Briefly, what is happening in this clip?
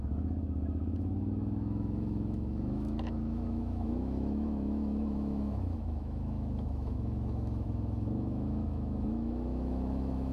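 Quad bike (ATV) engine running and revving up and down again and again, as when riding a rough trail.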